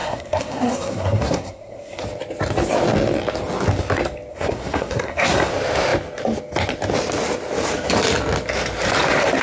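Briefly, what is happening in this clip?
Cardboard box being opened by hand: the flaps and an inner cardboard tray scrape, rustle and click irregularly as they are pulled open and slid out.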